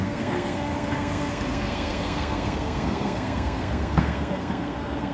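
City tram running on its street rails close by, a steady electric hum over rolling noise and street traffic, with a single knock about four seconds in.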